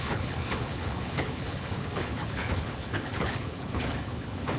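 Class 19D steam locomotive standing with steam hissing loudly and steadily, broken by irregular sharp crackles and pops.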